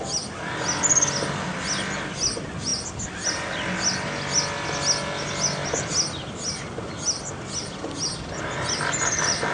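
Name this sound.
songbird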